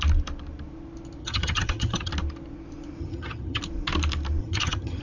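Typing on a computer keyboard, three short bursts of rapid key clicks with brief pauses between them.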